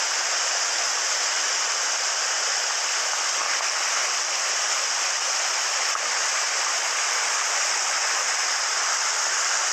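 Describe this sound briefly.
Mountain headwater stream rushing steadily over boulders and spilling down a small cascade into a pool, with a few faint clicks.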